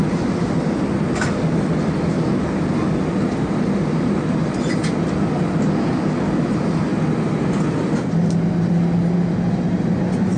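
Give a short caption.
Steady cabin noise of an Airbus A320 heard from a window seat over the wing: engine hum and airflow while the aircraft taxis and lines up on the runway.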